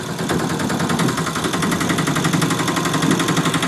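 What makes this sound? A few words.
auto rickshaw engine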